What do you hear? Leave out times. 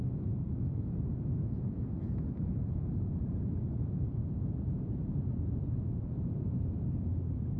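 Steady low rumble of engines and airflow inside the cabin of an Airbus A330-200 airliner as it descends.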